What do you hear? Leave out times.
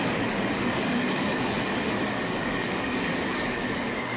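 Class 31 diesel locomotive 31233, with its English Electric V12 engine, approaching and running through the station at the head of a test train.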